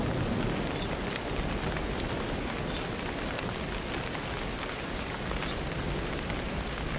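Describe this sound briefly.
Steady heavy rainfall.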